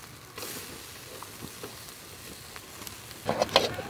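Whole quail sizzling on a wire grill rack over charcoal, a steady hiss. A louder burst of crackles and pops comes about three and a half seconds in.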